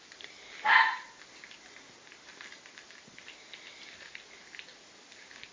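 A three-week-old Lhasa Apso puppy gives one short, high bark about half a second in. Faint scratching and patter of small paws on newspaper and blanket goes on around it.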